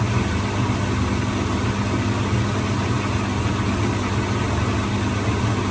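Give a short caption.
Bosch front-loading washing machine running, its motor and drum giving a steady low hum with no rise to spin speed. The machine has a fault that keeps it from spinning.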